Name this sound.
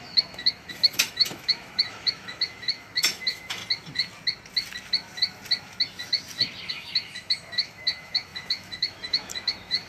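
insect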